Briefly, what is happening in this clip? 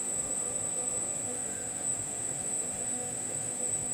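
DIEX GTM4/20 saw-blade tensioning machine running, rolling tension into a large circular saw blade: a steady mechanical hum with a constant high-pitched whine.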